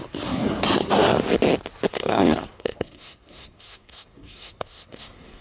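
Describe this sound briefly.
Lake ice cracking and crackling.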